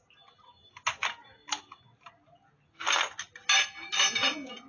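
Baby swing frame tubes and plastic fittings clicking and knocking together as they are handled and fitted: a few sharp clicks about a second in, then a busier clatter and rattle of parts in the last two seconds.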